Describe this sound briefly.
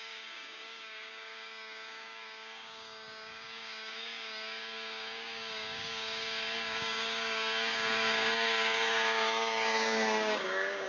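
Ski-Doo MXZ 800 snowmobile's two-stroke 800 cc twin engine running at a steady high note, growing much louder as the sled comes closer.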